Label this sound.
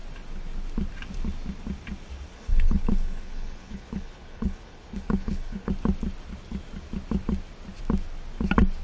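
scrubbing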